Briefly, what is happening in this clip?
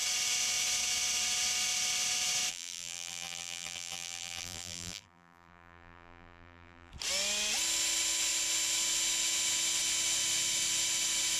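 Bosch 18V cordless drill drilling small pilot holes through a van's steel roof for self-tapping screws.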